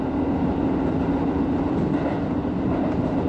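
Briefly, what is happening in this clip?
Nagoya Rinkai Rapid Transit 1000 series electric train running at speed, heard from the driver's cab: steady running noise with a motor hum and wheel clicks over the rails.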